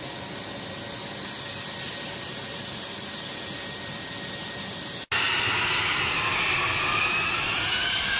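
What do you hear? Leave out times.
A-10 Thunderbolt II's GE TF34 turbofan engines running on the ground, a steady jet whine.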